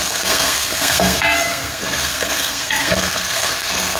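Ground meat and chopped vegetables sizzling in a nonstick pot while a wooden spatula stirs and scrapes through them, with a couple of short ringing knocks of the spatula against the pot about a second and a half and three seconds in.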